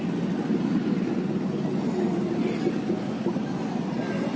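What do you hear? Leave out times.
Steady low rumble of running vehicles, with no single engine standing out.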